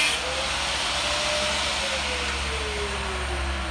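A power tool running with a steady hiss, loudest in its first moment, while its whine slowly falls in pitch.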